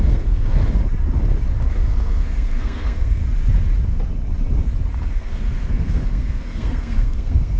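Wind buffeting the camera microphone: a loud, steady low rumble with a hiss over it.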